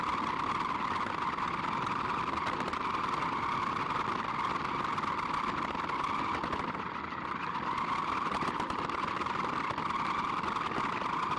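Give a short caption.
RC car's drivetrain whining steadily as it drives, with its tyres rumbling on concrete, heard from a camera mounted on the car.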